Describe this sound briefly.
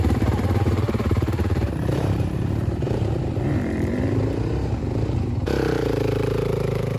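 Motocross dirt bike engines running and revving, the pitch rising and falling as the bikes pull away and accelerate, with the sound changing abruptly a few times.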